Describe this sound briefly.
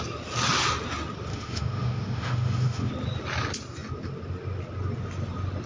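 Leaves and fern fronds rustling and swishing in bursts as a person pushes through dense undergrowth on foot.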